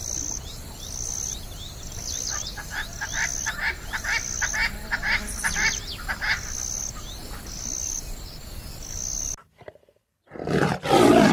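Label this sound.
lion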